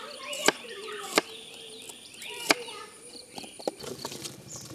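Kitchen knife chopping bilimbi fruit on a wooden cutting board: four sharp chops at uneven spacing in the first three seconds.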